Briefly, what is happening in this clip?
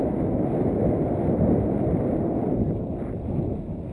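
Steady, dull rush of wind on an action camera's microphone, mixed with the rolling rumble of a bicycle riding along asphalt.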